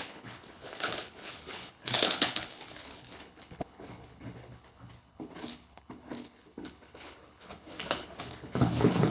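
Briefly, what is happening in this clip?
Corrugated cardboard packing being handled: flaps and inserts of a shipping box scraping, bending and rubbing against one another in irregular bursts.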